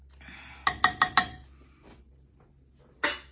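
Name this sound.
glass jar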